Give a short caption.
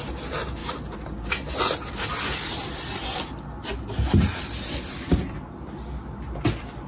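Crystal decanter pieces and tumblers being lifted out of foam packaging and set down on a table: foam scraping and rustling with many short knocks.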